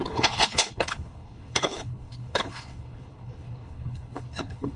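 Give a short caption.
Food and utensils being handled on a wooden cutting board: scattered light knocks and taps.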